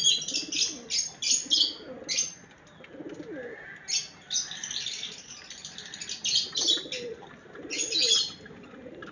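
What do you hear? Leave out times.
Domestic pigeons cooing over and over in low warbling phrases. Many sharp clicks and rustles sound over the cooing, with a few short high chirps.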